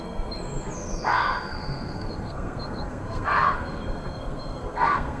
A lone fox in heat during a spring night in norway while birds are chirping their heads off